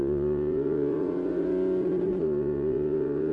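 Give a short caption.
Triumph Thruxton R's 1200 cc parallel-twin engine at full throttle, shifting up through the gears.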